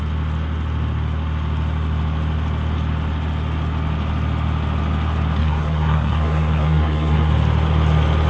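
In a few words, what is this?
tractor engine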